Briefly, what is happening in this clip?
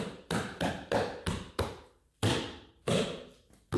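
Open hand slapping a Tesla Model 3's window glass and roof, about ten sharp thumps in uneven quick groups, each ringing briefly in the garage before the next.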